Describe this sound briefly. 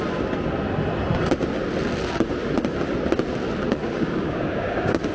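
Fireworks going off in many sharp, irregular bangs and crackles over the continuous loud noise of a football crowd celebrating a goal.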